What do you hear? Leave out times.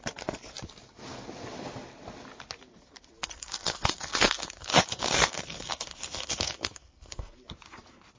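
Foil wrappers of Donruss basketball card packs crinkling and tearing as packs are ripped open and the cards handled.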